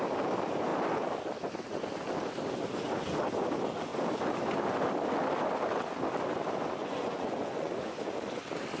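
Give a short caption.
Thick, continuous rumble and clatter of a Cape buffalo herd stampeding across dry, dusty ground.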